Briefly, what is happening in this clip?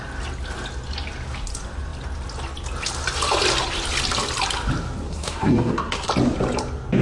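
Hands washing in a plastic basin of water, splashing and sloshing irregularly.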